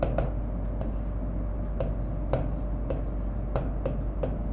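Stylus tapping and scratching on an interactive display panel while writing: about a dozen light, irregularly spaced taps over a faint steady low hum.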